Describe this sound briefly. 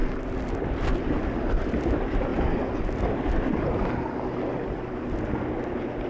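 Steady rush of white water close to a kayak-mounted camera.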